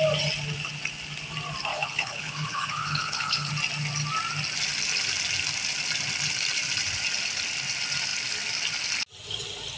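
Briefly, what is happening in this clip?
Potato-and-eggplant curry with yogurt sizzling in a pot as it is fried and stirred, a steady hiss with a low hum underneath. This is the frying-off stage, cooking the yogurt masala until the oil separates.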